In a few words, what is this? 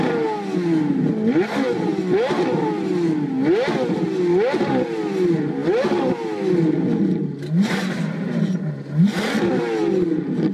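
car engine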